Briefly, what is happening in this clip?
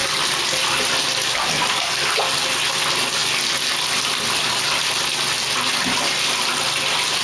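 Bathtub faucet running steadily into the tub, with a baby's hands splashing in the water of a plastic infant bath.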